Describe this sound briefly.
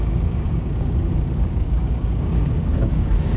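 A road vehicle driving, with a steady low rumble of engine and road noise.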